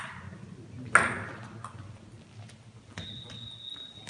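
Table tennis ball sounds in a sports hall. Two sharp knocks ring out in the hall, the second louder, at the start and about a second in. Near the end come a few light ball taps about a third of a second apart, with a steady high-pitched tone.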